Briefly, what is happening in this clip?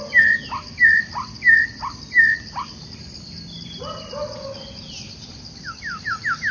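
Birds calling in bursts of quick, sharp down-slurred chirps, one run speeding into a fast trill, over a steady high drone of insects.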